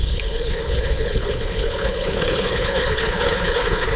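Underwater ambience picked up by a submerged camera: a steady low rumble with a constant hum and a few faint scattered clicks.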